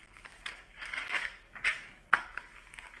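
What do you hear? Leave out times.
Newspaper pages being turned by hand.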